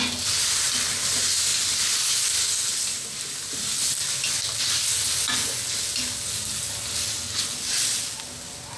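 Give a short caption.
Chicken and pickled bamboo shoots sizzling in oil and curry paste in a steel wok, stirred and turned with a spatula that scrapes and knocks against the pan.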